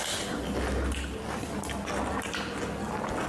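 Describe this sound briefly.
Close-miked eating: chewing and biting with many short, scattered wet mouth clicks.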